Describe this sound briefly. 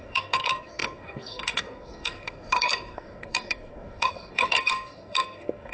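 Glassware clinking.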